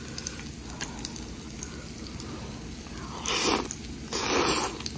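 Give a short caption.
A person eating instant cup noodles close to the microphone.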